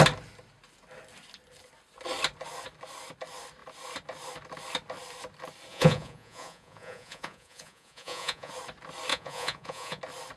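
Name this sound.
knife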